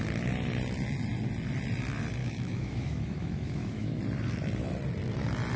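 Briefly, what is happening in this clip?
Off-road dirt bike engines racing past, revving hard, their pitch rising and falling over and over.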